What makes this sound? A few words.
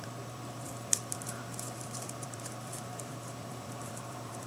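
paper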